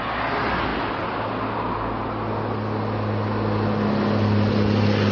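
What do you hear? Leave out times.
A motor vehicle running past on the wet road.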